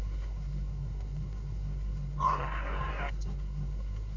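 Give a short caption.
A steady low electrical hum, with two bursts of static hiss.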